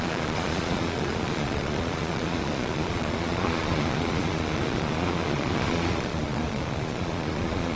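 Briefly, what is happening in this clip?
Rough ocean surf breaking against offshore sea stacks: a steady wash of crashing waves and spray.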